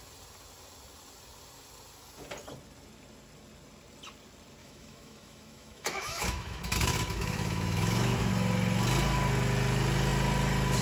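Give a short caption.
Water hissing as it sprays from under a zero-turn mower's deck, fed by a garden hose through the deck-wash port, with a few light clicks.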